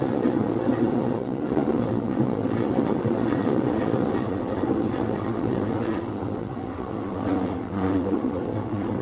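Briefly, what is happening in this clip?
Cabin running noise of a JR East E233 series electric commuter train at speed: a loud rumble of wheels on rail with scattered clacks.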